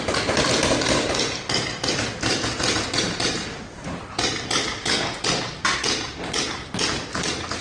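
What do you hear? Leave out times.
Footsteps crunching and clinking over loose rubble and broken corrugated sheets, a dense, uneven run of knocks and taps.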